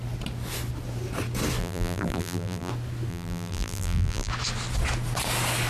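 Handling noise from a camera being picked up and moved: soft rustling and scattered light knocks, a few sharper near the end, over a steady low hum.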